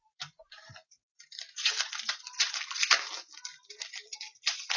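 Hands opening a hockey card pack: a few light clicks, then crinkling and rustling of the pack wrapper and cards in two bouts, the second near the end.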